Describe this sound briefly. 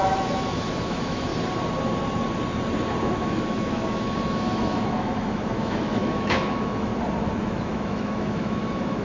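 Keihan 8000-series electric train standing at a station platform, its onboard equipment humming steadily.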